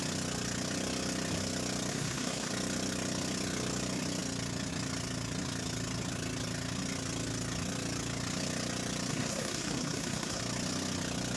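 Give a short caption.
Small outrigger boat's engine running steadily under way, with water spray hissing against the hull.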